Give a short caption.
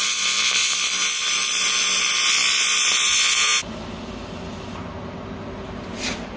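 TIG welding arc on a 4L80E transmission's cast aluminum bellhousing: a steady high buzzing hiss.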